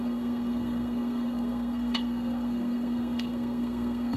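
A steady low hum with two faint ticks, then a short knock near the end as a plastic bottle is handled close to the microphone.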